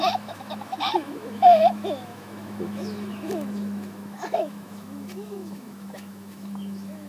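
Soft babbling and little giggles from a toddler in short scattered bits, over a steady low hum.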